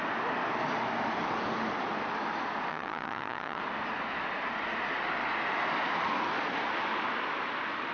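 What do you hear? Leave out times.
A car driving past close by.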